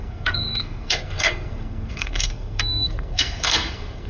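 Keys jangling on a ring with a key fob, with sharp metal clicks and clanks as a metal security gate is unlocked and pushed open. Two short high beeps sound, about half a second in and again near three seconds.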